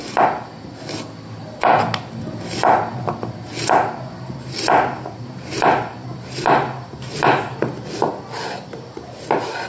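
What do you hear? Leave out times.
Chef's knife slicing a zucchini into rounds on a wooden cutting board.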